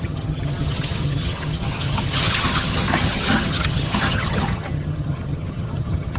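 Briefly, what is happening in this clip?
Grass and weeds rustling and crackling as they are pushed aside and handled, in irregular bursts with a few sharp clicks.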